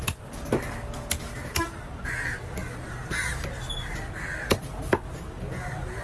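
Crows cawing, about four rough caws spread through the middle, over sharp knocks of a large fish knife chopping through tuna loin onto a wooden board. The two loudest knocks come close together about three-quarters of the way in.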